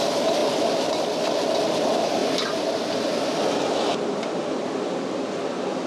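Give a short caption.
Steady roar of a commercial gas wok burner with sauce simmering in the wok. A metal ladle clinks now and then against the wok and the plate.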